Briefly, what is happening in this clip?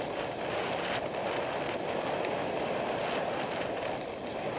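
Wind rushing over the camera microphone while riding a mountain bike, with tyres rolling over a dirt forest track and sharp rattles from bumps.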